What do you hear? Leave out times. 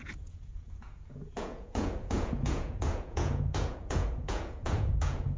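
Hammer nailing down a corrugated metal roofing sheet.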